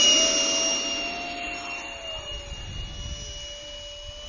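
Electric ducted fans of an RC flying wing whining at high power as it lifts off the grass and climbs away. It is a steady high whine with a lower tone beneath, loudest at first and fading over the next few seconds as the model gets farther off.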